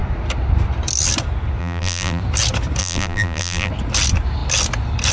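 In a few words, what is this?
ratchet wrench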